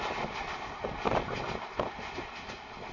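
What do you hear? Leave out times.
Indian Railways passenger coaches rolling along the track, wheels knocking irregularly over rail joints, with wind noise on the microphone.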